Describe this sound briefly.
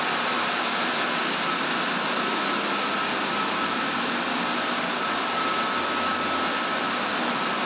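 Steam boiler room machinery running, a loud steady mechanical noise with a constant high whine through it.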